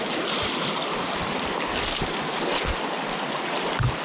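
Steady rush of flowing river water, with a couple of faint clicks about two and three seconds in.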